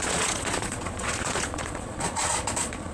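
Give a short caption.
Irregular crinkling and rustling of a quilt being folded, rolled and handled.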